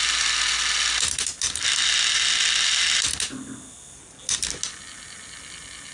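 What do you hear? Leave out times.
Philips SER1 cassette tape mechanism under test with a new resin gear: groups of plastic clicks and clacks as its levers are pressed and the mechanism engages. Between them come three stretches of its small motor and gear train whirring steadily. The new gear is working.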